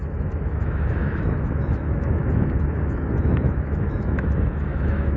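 Steady wind rush and road noise on the microphone of a Bajaj Pulsar 150 motorcycle riding at highway speed.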